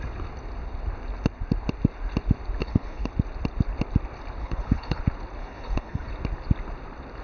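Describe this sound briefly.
Seawater sloshing and splashing.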